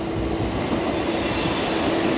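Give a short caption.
Commuter train coming into an underground station platform.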